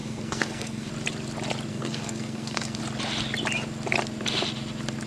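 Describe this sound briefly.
Hands squelching and slapping through raw fish pieces in a basin of wet marinade, with many short wet clicks.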